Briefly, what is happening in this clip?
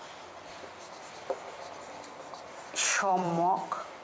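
Marker pen writing on a whiteboard: faint scratching with a few small taps of the pen tip.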